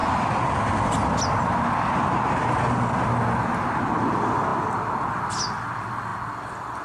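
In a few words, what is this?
chaffinch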